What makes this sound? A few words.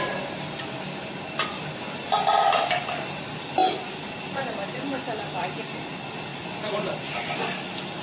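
pots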